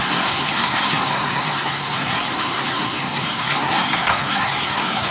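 Small hail falling steadily on the ground, an even hiss, with two sharper ticks near the end.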